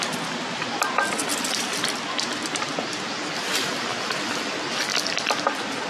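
Macaque drinking from a pond with its lips at the water surface: scattered small wet sips and clicks, a pair about a second in and a quick cluster near the end.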